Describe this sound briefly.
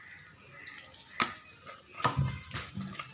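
A flour, coconut and milk batter being mixed by hand in a plastic bowl, with scattered knocks and soft wet mixing noises.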